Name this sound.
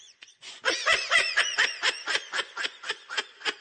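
laughter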